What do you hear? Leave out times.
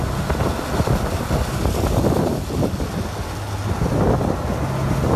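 Canal passenger boat's engine running steadily at speed, with water rushing past the hull and wind buffeting the microphone.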